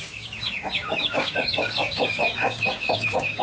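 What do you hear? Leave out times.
Chickens clucking in bouts, over a continuous fast, high-pitched chirring.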